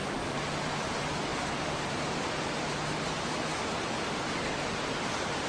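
Fast-flowing river water rushing steadily, with a faint low engine hum from a loaded dump truck that stops about two-thirds of the way through.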